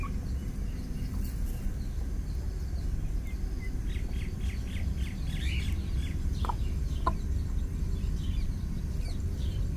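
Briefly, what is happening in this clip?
Hens clucking in short, scattered calls over a steady low rumble; the hens sit on a straw nest, ready to lay.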